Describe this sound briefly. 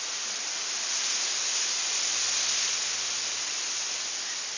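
Wind blowing through trees.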